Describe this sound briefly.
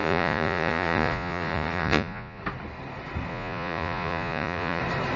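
Kawasaki R188 subway car pulling out of a station: running noise from the motors and wheels builds as it gathers speed.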